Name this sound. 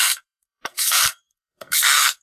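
drill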